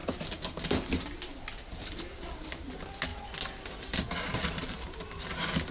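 Utility knife cutting through packing tape on a cardboard box, with scattered clicks, scrapes and cardboard handling noises; a sharp knock comes about half a second in.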